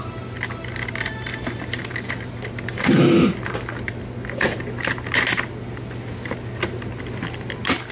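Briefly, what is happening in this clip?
Scattered light clicks and taps of a handheld phone being handled and moved about while filming.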